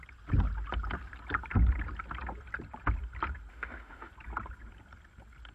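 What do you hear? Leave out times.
Kayak moving through river riffles, heard from the deck: water splashing and slapping against the hull with irregular splashes and knocks, coming in bursts with quieter stretches between.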